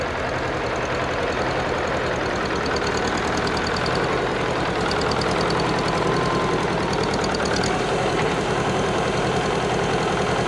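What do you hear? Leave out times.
Farmall Super C's four-cylinder gas engine running steadily under load as the tractor drags a rear blade through loose dirt. It grows louder as the tractor passes close by.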